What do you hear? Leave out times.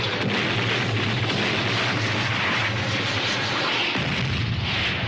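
War-footage battle sound: dense, continuous noise of gunfire and explosions.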